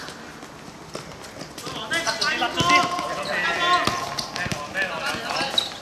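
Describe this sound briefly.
Amateur football players shouting and calling to each other across an outdoor court, with scattered thuds of the ball being kicked and feet on the surface. The calls come in bursts.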